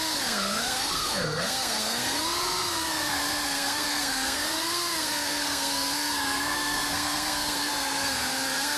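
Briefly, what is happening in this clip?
GEPRC CineLog35 FPV drone's brushless motors and propellers whining, the pitch swooping up and down with the throttle.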